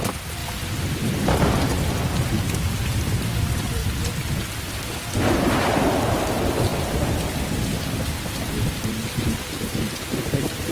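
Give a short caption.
Heavy downpour with rolling thunder. The rain hisses steadily while the thunder rumbles low, breaking into a few louder claps.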